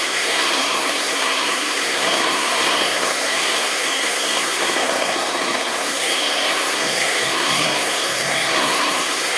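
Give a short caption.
Electric hand mixer running steadily, its beaters whisking a thick egg-and-flour batter in a bowl.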